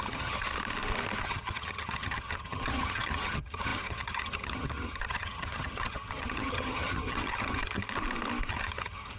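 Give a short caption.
Off-road dirt bike engine running under load on a muddy trail, its pitch rising and falling as the throttle is worked, with many sharp clicks and crackles throughout.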